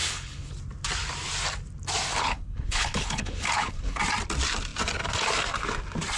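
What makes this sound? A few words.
trowel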